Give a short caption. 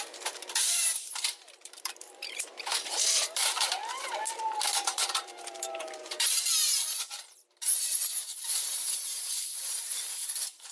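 Circular saw cutting through the aluminium diamond-plate sheet of a truck tool box: a harsh, high-pitched, metallic grinding in a string of bursts broken by abrupt gaps.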